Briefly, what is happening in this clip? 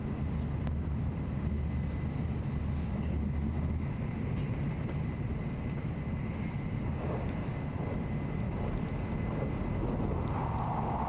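Cabin running noise of an N700 series Shinkansen cruising at about 235 km/h.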